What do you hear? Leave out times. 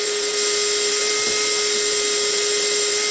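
A motor-driven tool running steadily with a high whine over a hiss.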